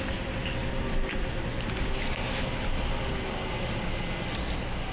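Mercedes-Benz Citaro C2 Euro 6 city bus's diesel engine idling steadily, with a few light clicks over it.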